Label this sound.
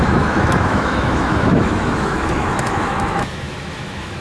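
car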